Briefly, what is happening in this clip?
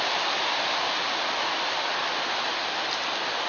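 Sea waves breaking and washing up a pebble (shingle) beach, a steady rushing hiss.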